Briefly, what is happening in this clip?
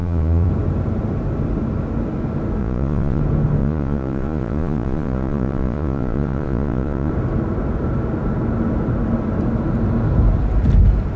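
Car cabin noise while driving: a steady low rumble of tyres and engine.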